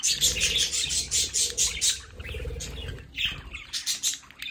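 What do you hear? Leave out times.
Several pet budgerigars chirping and chattering in quick bursts, with a few dull low bumps among the calls.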